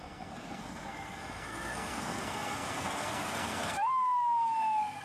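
Fire engine's diesel engine running and growing louder as it pulls past. About four seconds in, a loud siren blast rises sharply and then slides slowly down in pitch for about a second before cutting off.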